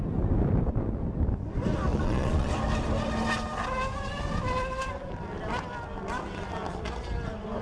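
Racing car engines revving and changing pitch as the cars run through a corner, with people talking over them.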